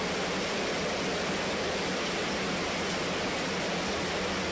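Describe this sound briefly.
Heavy rain falling on a fabric canopy tent overhead: a loud, steady, unbroken hiss of drops on the cloth.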